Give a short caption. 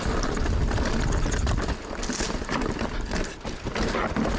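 Mountain bike riding down a rocky singletrack: wind buffeting the microphone, with the tyres crunching over stones and the bike rattling and clattering over bumps.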